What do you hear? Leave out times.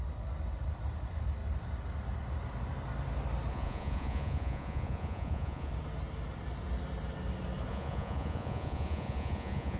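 Heavy diesel trucks (prime movers) driving past one after another, a deep engine drone that swells and fades as each one goes by.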